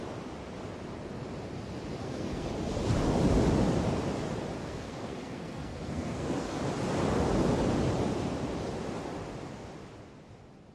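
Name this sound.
ocean waves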